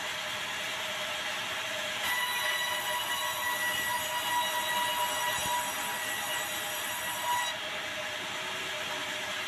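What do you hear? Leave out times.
Sawmill band saw cutting a log of dry, very hard bengkirai (yellow balau), a steady whine of several tones.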